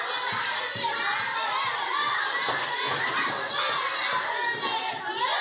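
A large group of children shouting and cheering together, loud and continuous.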